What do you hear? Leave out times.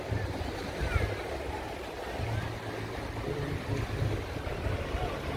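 Shallow seawater lapping and sloshing as someone wades through it, with uneven low wind buffeting on the microphone.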